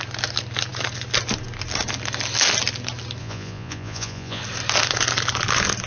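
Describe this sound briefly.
Crinkling of a thin plastic sleeve holding a LEGO instruction booklet as it is handled and torn open.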